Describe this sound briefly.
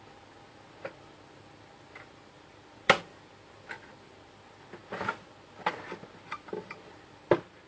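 Sharp, irregular clicks and knocks of hard plastic and a screwdriver as the opened laser printer's casing and parts are handled and unclipped. Four loud clicks stand out.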